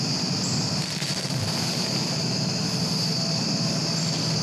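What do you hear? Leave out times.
Steady high chorus of crickets and other insects.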